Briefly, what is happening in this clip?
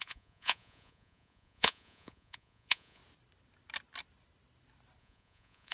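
Suppressed .22 LR shots from a Ruger 10/22 with a homemade conical-baffle suppressor, firing CCI Quiet 22 40-grain subsonic rounds at 710 fps.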